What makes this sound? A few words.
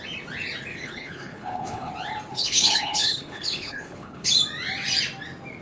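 parrots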